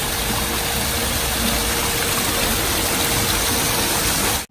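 Steady rush of water from a small waterfall spilling down a rock face into a pool. It cuts off suddenly near the end.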